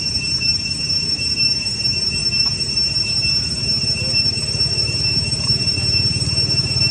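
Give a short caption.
A steady, high-pitched insect drone, one unbroken whine with a fainter overtone above it, over a low rumbling background.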